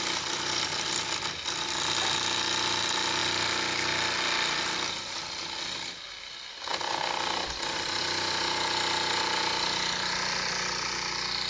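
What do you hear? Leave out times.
Corded electric demolition hammer chiselling into a concrete slab.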